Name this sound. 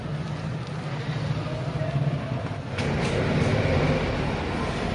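traffic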